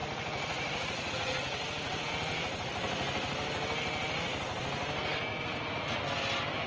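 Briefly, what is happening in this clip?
Homemade circular saw rig (gergaji serkel rakitan) running steadily: a low engine drone with a whine above it that wavers in pitch.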